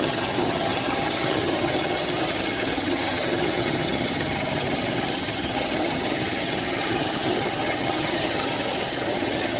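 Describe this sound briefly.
Portable band sawmill running, its band blade sawing lengthwise through a pear log with a steady hiss over the motor's drone.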